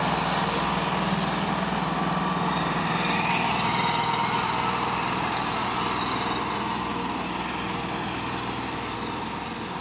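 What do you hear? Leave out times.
Massey Ferguson 260 tractor's three-cylinder diesel engine working hard under load, pulling a heavily loaded sand trolley through soft sand.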